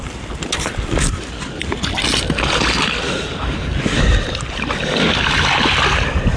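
Water splashing in the shallows at a river's edge as a coho salmon is released, in two bursts, about two seconds in and again around five seconds in. Scattered sharp knocks and clicks of gravel run through it.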